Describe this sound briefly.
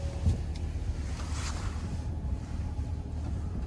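Car driving slowly over a leaf-covered dirt track, with a steady low rumble of engine and tyres.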